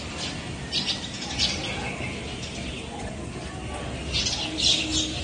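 Small birds chirping in short high bursts, faint at first and louder near the end.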